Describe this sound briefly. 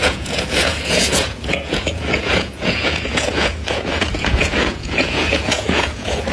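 Thick, fluffy humidifier-grown freezer frost being crushed and sifted under a gloved hand, with dense small crunches and crackles.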